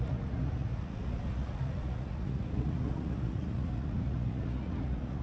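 Busy city street traffic: motorcycles and cars driving past in a steady low drone of engines and tyres, with the voices of a crowd mixed in.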